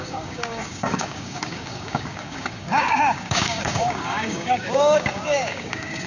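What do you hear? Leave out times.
Sharp smacks of a volleyball being struck by hand and bouncing on a concrete court, a dozen or so scattered through, with players' voices calling out between them.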